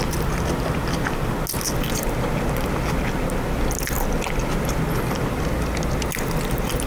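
A person chewing a mouthful of hamburger close to the microphone, with a few faint, sharp mouth clicks over a low steady hum.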